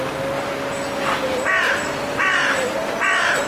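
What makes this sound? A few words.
crow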